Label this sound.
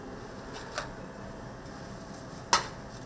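kitchen utensils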